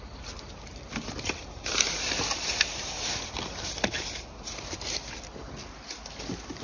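Plastic trash bags and packaged items rustling and crinkling as a gloved hand rummages through a dumpster, with a few sharp knocks as things are shifted, about 2.5 and 3.5 seconds in.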